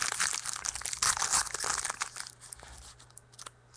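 Plastic card-pack wrapping crinkling and tearing as a pack of trading cards is opened, with dense crackling for about two seconds that thins to a few scattered crackles and stops near the end.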